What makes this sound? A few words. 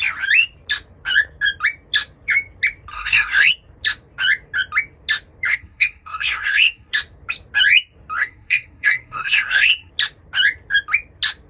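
cockatiel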